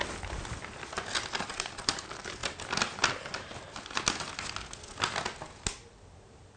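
A folded sheet of paper being handled and unfolded, crinkling in many short, sharp rustles that die away about a second before the end.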